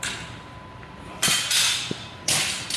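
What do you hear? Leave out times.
Practice longswords clashing blade on blade in sparring.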